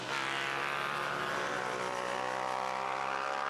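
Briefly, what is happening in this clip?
Sport motorcycles riding past on a race circuit one after another, engines revving up and down through the gears, the pitch rising and falling with each pass.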